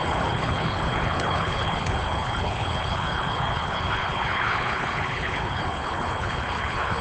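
Steady background noise with no distinct event: a low rumble under a constant high hiss.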